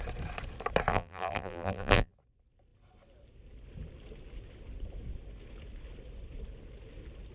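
Loud irregular knocks and bumps for about two seconds that cut off abruptly, then a steady wash of wind and choppy lake water around a boat.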